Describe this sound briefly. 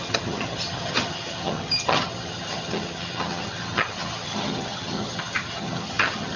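Book binding machine running.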